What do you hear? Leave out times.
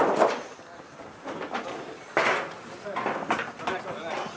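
Handling noise, rustle and gear rattle from a camera carried at a run, with scattered clicks and knocks.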